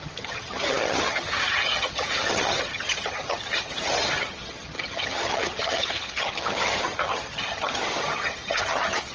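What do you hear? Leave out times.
Fiberglass pontoon being dragged and shoved through soft mud, in irregular short scrapes and shuffles.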